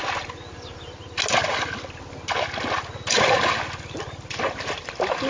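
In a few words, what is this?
water splashing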